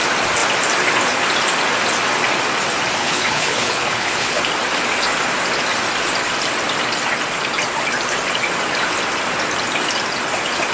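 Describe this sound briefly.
Steady heavy rain.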